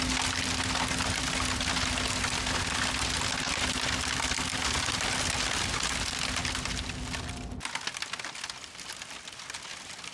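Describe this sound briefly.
A fire crackling and popping beside a tabletop grill, with a steady low hum underneath.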